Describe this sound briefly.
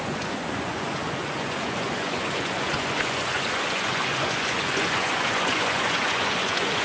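Shallow mountain stream running over rocks and small rapids: a steady rush of water.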